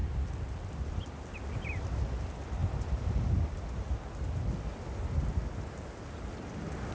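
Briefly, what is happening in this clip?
Car driving slowly, a steady low road and engine rumble inside the cabin.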